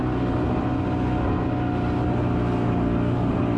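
A boat's motor running steadily at an even speed.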